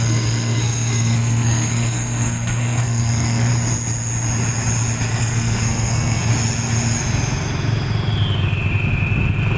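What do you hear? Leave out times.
Heavy truck engine running with a steady low drone as the vehicles move slowly in convoy, with steady high-pitched tones above it.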